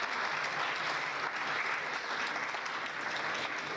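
Applause: many people clapping steadily together.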